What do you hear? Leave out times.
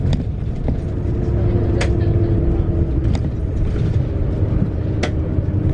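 Bus interior on the move: steady engine and road rumble, with the engine's pitch stepping up and down as it changes speed.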